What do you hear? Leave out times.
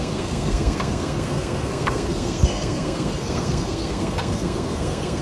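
Gusty wind rumbling on the microphone.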